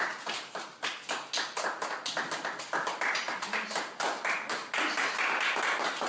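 A small group of people clapping their hands continuously, with uneven claps several a second.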